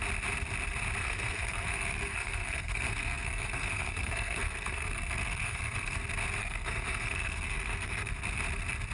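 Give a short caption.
BMW R1200 boxer-twin motorcycle cruising at steady highway speed. Its engine drone is mixed with heavy, steady wind rush on the helmet-mounted camera.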